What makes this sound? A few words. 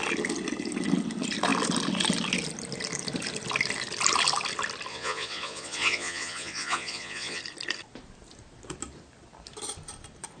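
water tap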